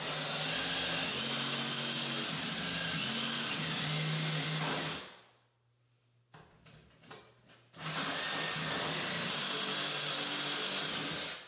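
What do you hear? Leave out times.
Reciprocating saw cutting into a fiberglass bathtub surround, running in three long bursts with short pauses between, its motor pitch shifting as the load changes.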